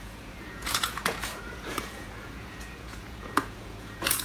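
Spinning fishing reels being handled, with a few quiet scattered clicks and clacks of their plastic and metal parts, some in quick little clusters.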